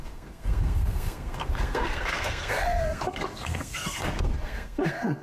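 Wind buffeting a clip-on microphone outdoors, with scattered knocks and rustling and a short chicken call about two and a half seconds in; a man laughs at the end.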